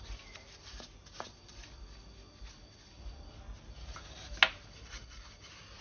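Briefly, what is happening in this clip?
Small paintbrush rubbing wood polish onto a carved wooden statue.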